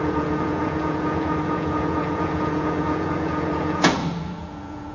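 Nuttall Generation 350 centre lathe running with a steady whine. About four seconds in, a click comes as the control lever is thrown, and the running sound dies away.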